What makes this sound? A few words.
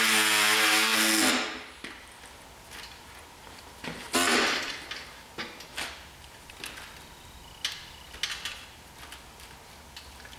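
air saw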